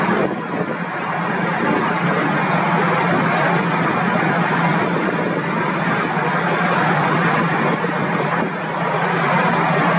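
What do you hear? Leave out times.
Steady engine noise: a continuous rush with a constant low hum underneath, dipping slightly a few times.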